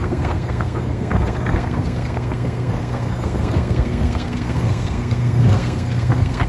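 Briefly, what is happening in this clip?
Motorboat running at speed over open water: the engine's steady low drone under wind buffeting the microphone, with repeated splashes of spray and slaps of the hull on the waves.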